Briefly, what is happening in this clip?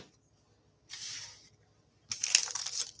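A single sharp knock.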